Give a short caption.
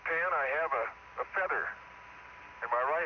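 Apollo astronaut's voice over the radio link from the Moon, thin and hissy, speaking in two stretches with a pause between.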